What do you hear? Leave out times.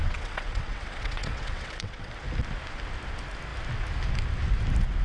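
Wildfire burning through ground litter and downed logs: a steady crackling hiss with scattered sharp pops, over a low rumble that swells and fades.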